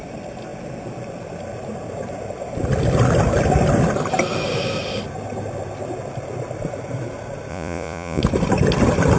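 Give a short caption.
Scuba regulator breathing underwater.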